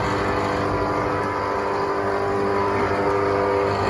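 MiScreen thermal screen maker running while its thermal print head burns the image into the heat-sensitive coated mesh: a faint, steady machine hum made of several steady tones.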